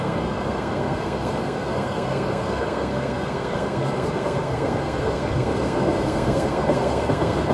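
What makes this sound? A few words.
freight train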